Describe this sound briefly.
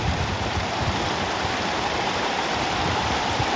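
Rushing mountain stream: a steady, loud hiss of fast-flowing water.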